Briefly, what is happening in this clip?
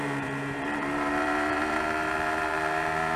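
Suzuki GSX-R150's single-cylinder four-stroke engine under way through mountain bends, its pitch rising and falling with the throttle.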